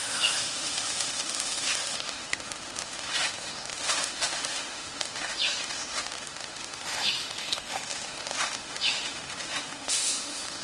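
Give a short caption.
Squid grilling on a skewer over charcoal, with scattered short crackles and pops over a low steady hiss, and faint bird chirps among them.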